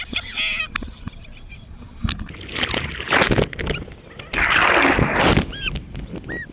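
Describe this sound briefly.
Seawater splashing and sloshing right against an action camera at the waterline, in three loud bursts.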